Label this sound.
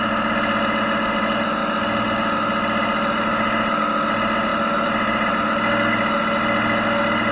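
model boat motor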